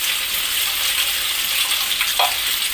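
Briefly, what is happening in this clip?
Diced bacon, garlic and cream frying in a nonstick pan while being stirred.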